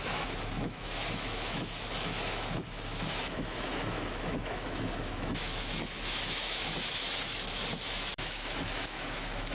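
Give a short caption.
Hurricane-force wind and heavy driving rain, the wind buffeting the microphone in irregular gusts.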